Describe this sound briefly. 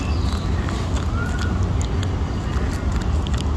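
Wild macaques calling.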